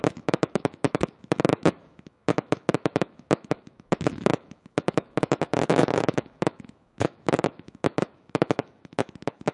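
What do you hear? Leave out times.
Several firework cakes firing at once.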